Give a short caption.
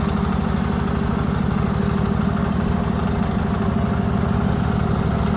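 Small compact tractor's engine running steadily at low revs while it slowly tows a pink orchard speed sprayer.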